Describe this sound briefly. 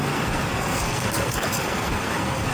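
A steady low rumble like a running vehicle, with a few sharp clicks and light rustles from a boxed power tool and its packaging being handled and opened.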